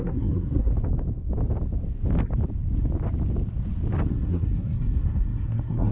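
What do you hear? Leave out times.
Wind buffeting the microphone of a camera on a skier moving down a groomed run, a steady heavy rumble. Skis swish and scrape on the snow now and then through the turns.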